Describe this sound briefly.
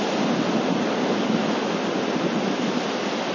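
Surf breaking on a sandy beach: a steady wash of waves rolling in, with no gaps.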